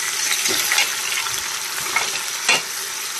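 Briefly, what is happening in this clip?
Mutton trotters frying in oil in an aluminium pressure cooker, with a steady sizzle. A steel ladle stirs them, clicking and knocking against the bones and the pot many times.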